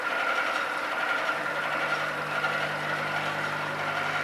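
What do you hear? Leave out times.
Automatic tapping machine with a vibrating linear feeder running: a steady machine hum and buzz with a fast, even rattle of parts in the feeder.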